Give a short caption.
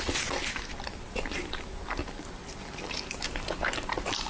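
A person chewing and biting food close to a clip-on microphone, with irregular wet mouth clicks throughout.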